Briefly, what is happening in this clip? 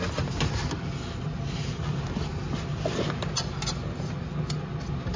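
Scattered light clicks and scrapes of hand work on motorcycle exhaust hardware, over a steady low hum.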